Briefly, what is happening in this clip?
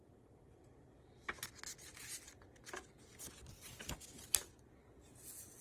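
A paper banknote handled and turned over on a wooden table: scattered crinkles and light taps.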